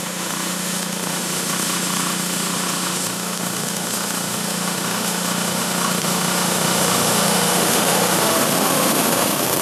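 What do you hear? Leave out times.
Walk-behind gasoline lawn mower running steadily while cutting grass.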